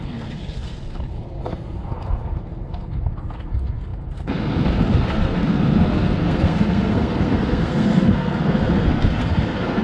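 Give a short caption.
A boat engine running steadily, with wind buffeting the microphone.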